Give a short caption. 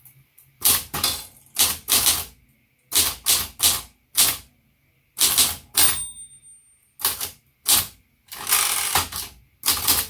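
1967 Facit 1620 manual typewriter being typed on. Its typebars strike in quick runs of clicks, word by word, with short pauses between the runs.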